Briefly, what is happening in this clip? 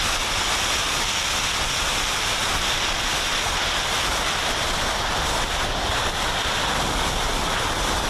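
Steady rush of wind buffeting the microphone of a camera carried on a Sky Climber aircraft in flight.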